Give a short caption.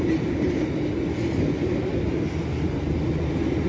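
Freight train of rail tank cars rolling past close by.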